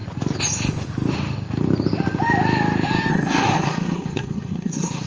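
A rooster crowing once, one long call of about two seconds starting about one and a half seconds in, over a steady low background noise. Short high bird chirps come near the start and near the end.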